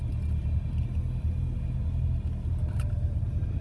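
2009 Chevrolet Corvette's 6.2-litre V8 idling steadily, heard from inside the cabin as a low rumble.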